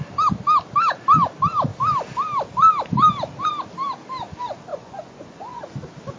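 Young German Shepherd puppy whimpering: a quick string of short, high, arching cries, about three a second, that grow fainter and sparser after about four seconds, with one last cry near the end.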